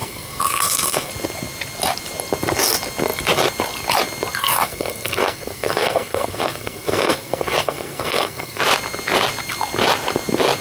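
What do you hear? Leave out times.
Raw cucumber being bitten and chewed close to the microphone.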